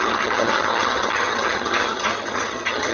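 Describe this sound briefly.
Comedy club audience laughing and clapping, a dense crackle of many claps that slowly fades.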